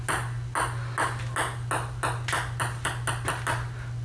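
A table tennis ball bouncing over and over, the hard clicks coming quicker and closer together.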